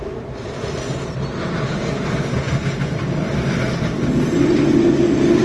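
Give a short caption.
SEPTA Market-Frankford Line elevated train approaching and pulling into the station on the steel el structure.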